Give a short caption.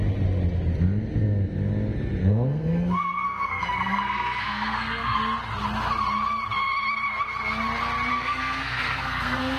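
Mazda RX-8's rotary engine held at high revs while it spins donuts.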